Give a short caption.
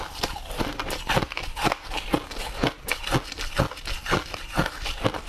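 Crushed ice crunched between the teeth, close to the microphone.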